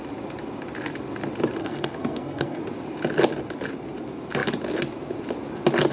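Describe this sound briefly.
Plastic 3x3 Rubik's cube being turned by hand over and over.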